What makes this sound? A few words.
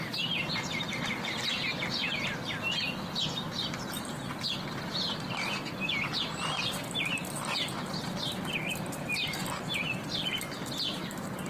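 puppy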